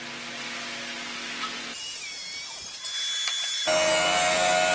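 A jointer runs with a board being fed across its cutterhead: a steady whine and hiss that comes in about four seconds in, after a quieter stretch of steady machine hum.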